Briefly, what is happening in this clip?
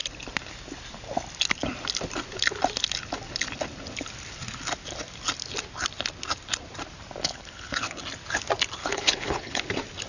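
A person chewing crunchy mouthfuls of pounded cucumber salad close to the microphone, with many small irregular crunches and mouth clicks.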